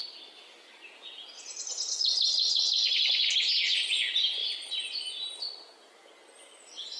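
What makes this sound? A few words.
songbird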